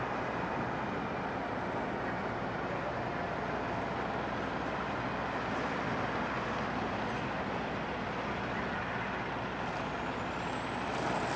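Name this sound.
truck engine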